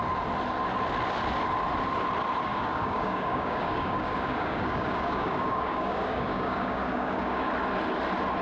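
Airbus A350-900's Rolls-Royce Trent XWB jet engines running at taxi power: a steady rushing noise with a steady whine through it.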